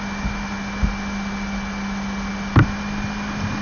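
Steady low background hum with a faint high whine over it, broken by a single sharp knock about three-quarters of the way in.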